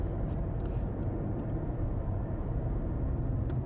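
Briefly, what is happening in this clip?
Steady engine and road noise of a moving car, heard from inside the cabin down by the pedals.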